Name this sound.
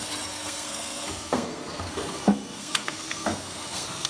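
chamfering machine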